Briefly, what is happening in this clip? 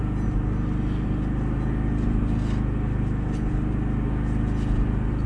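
A steady low machine hum, with faint light clicks and rubbing from hands wiping the engine block's deck and cylinder with a shop towel.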